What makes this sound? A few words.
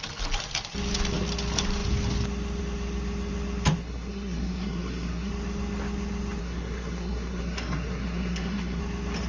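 vehicle engine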